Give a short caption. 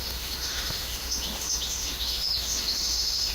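Small birds chirping over faint outdoor background noise.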